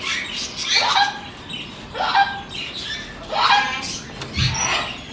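Green-cheeked conure calling: a run of short, raspy squawks, each rising at the start, about one every second or so.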